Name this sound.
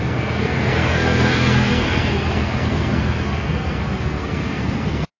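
vehicle engine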